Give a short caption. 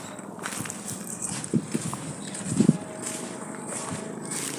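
Footsteps of a person walking, with a few irregular, short thumps over a steady hiss.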